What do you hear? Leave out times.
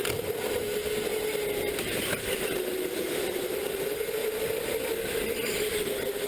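Electric go-kart motor heard from a camera on the kart, a steady whine that rises and falls with speed through the corners, over tyre and track noise.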